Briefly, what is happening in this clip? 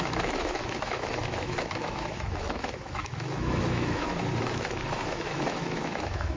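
Motorcycle engines running, growing louder several times as the engine note rises and falls.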